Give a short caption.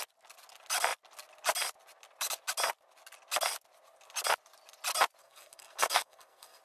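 Cordless drill driving a bench wire-stripping machine in a few short runs as copper cable is fed through.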